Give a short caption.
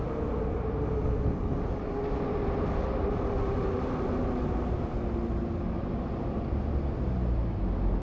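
Rize Blade 2 e-bike's motor whining under rushing wind and road noise on the move.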